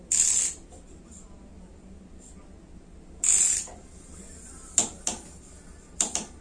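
Ratchet of a torque wrench set to 15 Nm clicking as the nut on a Vape ignition rotor is tightened, the engine held against a blocked piston. Two short hissing scrapes come first, then a run of about ten sharp clicks at uneven spacing in the second half.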